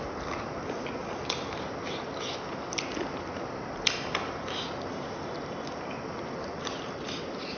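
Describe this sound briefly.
Close-miked mouth sounds of a person eating, biting and chewing at a chicken leg piece: irregular sharp clicks and smacks over a steady low hiss.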